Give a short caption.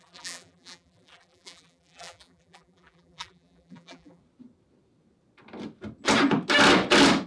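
A wooden cap-rail piece being handled and fitted on a wooden boat's sheer: scattered knocks, thunks and wood rubbing on wood.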